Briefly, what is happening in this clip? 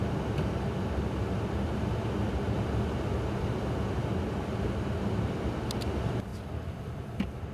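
Steady low rumble of a vehicle engine running, mixed with wind noise.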